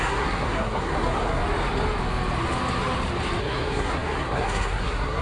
In the square of the temple, Traffic sound, Chatting between the vendors and the people